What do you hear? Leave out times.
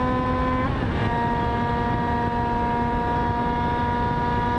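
Kreidler 50cc two-stroke racing motorcycle at high revs, heard onboard over wind rush.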